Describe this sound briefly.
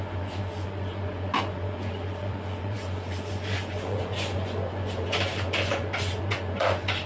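Irregular clicks and knocks of cake scrapers tapping and scraping against a plastic cream tub and a cake turntable while cream is smoothed onto a cake.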